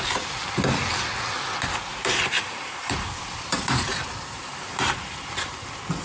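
Metal spoon knocking and scraping against a stainless steel pan while chopped fresh fava beans are stirred, about one sharp knock a second over a faint sizzle.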